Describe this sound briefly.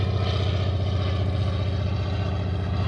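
A motorboat engine running steadily at a constant low pitch, with a fast, even pulsing.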